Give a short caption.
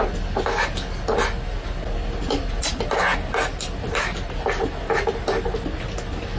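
Eating sounds: a fork and wooden spoon clicking and scraping against wooden plates and bowls, many short sharp clicks scattered throughout.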